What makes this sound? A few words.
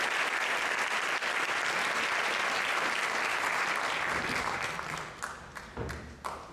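audience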